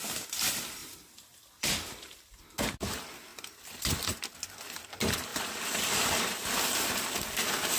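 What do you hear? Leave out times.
Irregular knocks and thuds of hand work, some sharp.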